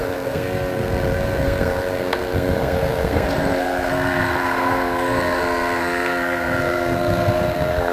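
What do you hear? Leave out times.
Radio-controlled model ship's small motor running with a faint, steady whine as the boat cruises, over a low, uneven rumble.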